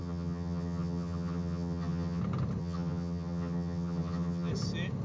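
Diesel engine of an Iveco truck running steadily in gear, heard from inside the cab as the truck descends a long mountain grade. It makes an even low drone.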